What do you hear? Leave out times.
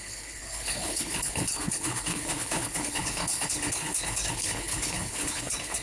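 Wire whisk beating bubbling butterscotch caramel sauce in a stainless steel saucepan, the wires clicking and scraping fast against the pan over a steady faint hiss.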